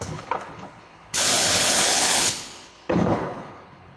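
Air-fed upholstery spray gun hissing steadily for about a second as it sprays glue, then a short, louder thump with a rustle that fades quickly.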